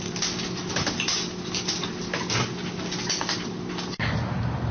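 Scattered clicks and clatters of small dogs' claws on a hard floor and on a wooden baby gate that has been knocked flat, over a steady electrical hum. About three and a half seconds in, it all cuts off abruptly.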